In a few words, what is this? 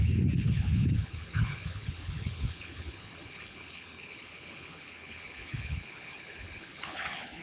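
lawn sprinkler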